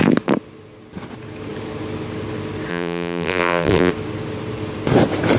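A girl's short, breathy mouth noises: puffs of air blown out through pursed lips, three in all. The first, near the start, carries a couple of sharp clicks; the others come about three and a half seconds in and near the end.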